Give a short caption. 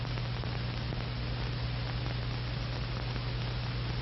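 Steady low hum and hiss of an old film soundtrack, with a few scattered faint clicks and pops.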